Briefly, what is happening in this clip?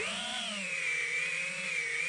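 FPV quadcopter's iFlight 2207 2450kv brushless motors whining, the pitch swooping up and down with each throttle change.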